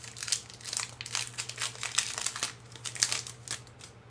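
Plastic wrapper of a Magic: The Gathering booster pack crinkling as it is handled and torn open, a dense run of sharp crackles, over a steady low electrical hum.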